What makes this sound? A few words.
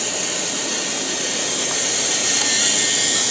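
hiss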